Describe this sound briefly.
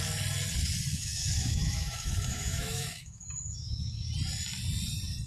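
Radio-controlled model biplane flying past.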